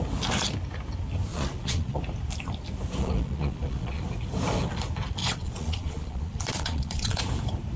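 Close-miked chewing and mouth sounds of a person eating boiled crawfish, with scattered clicks and crackles of crawfish shells being picked through by hand; a quick run of sharper cracks comes about six and a half seconds in.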